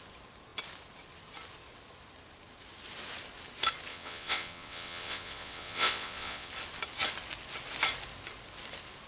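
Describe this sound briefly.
Twigs snapping and crackling and leaves rustling as a long, thin sapling pole is handled and worked through leafy brush. Sharp snaps come in clusters.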